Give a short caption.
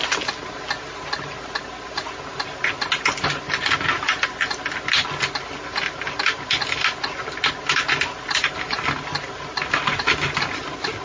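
Irregular clicks, taps and clatter of hard plastic as a toy RC car's clip-together plastic gearbox housing is handled and pried apart with small tools.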